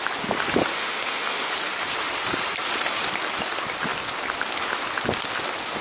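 Steady rain falling on water, a soft even hiss, with occasional sharp ticks; two louder ticks come about two and a half seconds in and again near five and a half seconds in.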